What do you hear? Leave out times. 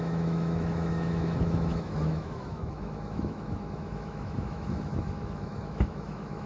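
Farm tractor's diesel engine running as its front-end loader pushes through drifted snow.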